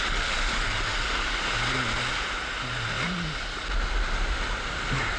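Rushing whitewater rapids heard from a raft at water level: a steady churning roar of water, with wind rumbling on the microphone.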